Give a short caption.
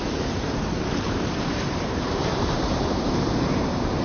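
Ocean surf breaking and washing up a sandy beach as a steady roar, with wind buffeting the microphone.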